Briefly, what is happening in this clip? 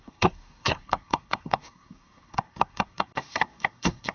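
Kitchen knife chopping on a thick round wooden chopping block.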